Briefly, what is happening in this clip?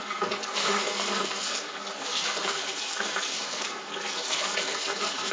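Kitchen faucet running into a stainless steel sink, starting up right at the outset. The splashing wavers and briefly dips as the stream falls on hands and a wet puppy being rinsed under it.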